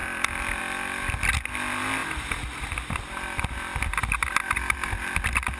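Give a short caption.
ATV engine running at speed, its pitch rising and falling several times as the throttle is opened and eased. Heavy low wind rumble on the microphone runs underneath.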